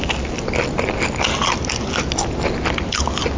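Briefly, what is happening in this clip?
Close-miked eating of a fast-food cheeseburger and fries: chewing and biting with wet mouth sounds and soft crunches, many short clicks and smacks throughout.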